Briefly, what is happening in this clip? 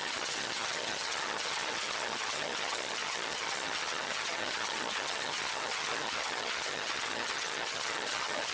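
Power hammer pounding hot steel in rapid, continuous blows.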